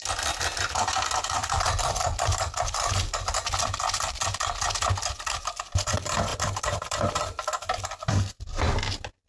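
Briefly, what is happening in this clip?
Clicks, knocks and rattles of Xbox One S internals being handled and fitted back together: the motherboard, its aluminium heatsink and the sheet-metal shield.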